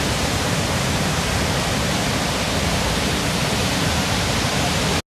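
Steady rushing of Niagara's Horseshoe Falls, cutting off suddenly near the end.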